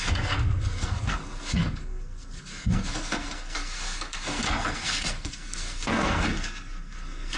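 Knocks and clunks from a large sheet-metal range hood light panel being tilted and turned over by hand, with scraping and handling noise between them. The loudest clunk comes about six seconds in.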